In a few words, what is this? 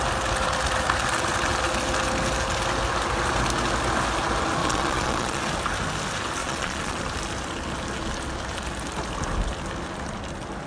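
truck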